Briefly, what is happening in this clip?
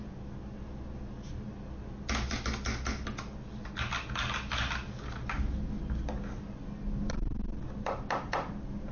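Typing on a GK61 60% mechanical keyboard: key clacks in several bursts, on a board whose space bar rattles.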